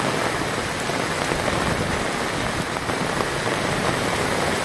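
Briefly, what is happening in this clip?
Heavy, wind-driven rain pouring down onto a street and pavement in a continuous hiss.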